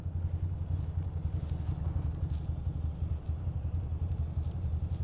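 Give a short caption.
2006 Ducati Monster 620's air-cooled L-twin engine idling with a low, pulsing rumble while the bike is walked backwards into a parking spot.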